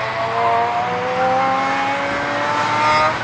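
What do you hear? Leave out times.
Several cars' engines revving hard on a track, each pitch climbing and dropping again as they shift and brake, with more than one car heard at once.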